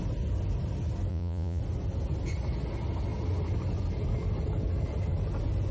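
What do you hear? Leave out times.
Loud, steady rushing noise of air and engines inside a Boeing 737 MAX 9 airliner cabin in flight with a hole blown open in the fuselage.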